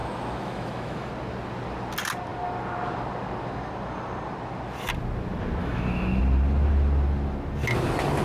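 Three camera shutter clicks, about three seconds apart, over a steady low city hum. A low rumble swells and fades about five and a half to seven and a half seconds in.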